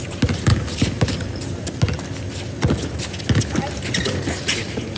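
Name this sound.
basketball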